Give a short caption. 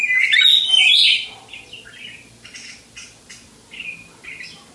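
Budgerigar chattering and warbling.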